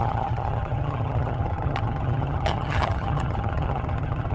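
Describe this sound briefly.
Fiat 126p's air-cooled two-cylinder engine idling, picked up close and loud.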